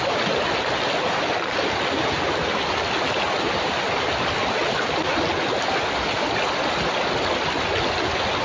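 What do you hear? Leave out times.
Shallow rocky river flowing: a steady rush of water over stones.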